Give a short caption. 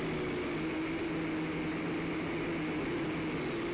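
Small quadcopter drone's electric motors and propellers whining, heard close up from the drone's own camera.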